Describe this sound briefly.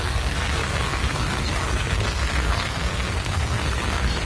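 Steady rain falling on a park's grass and trees: an even hiss with a low rumble underneath.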